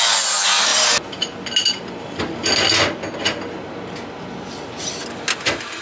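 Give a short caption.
Abrasive chop saw cutting through steel tube.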